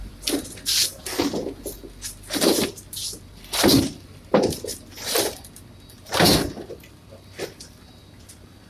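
Irregular knocks and scrapes from a wooden shipping crate being handled on a small pickup's cargo bed as a man climbs up onto it, the loudest about three and a half and six seconds in.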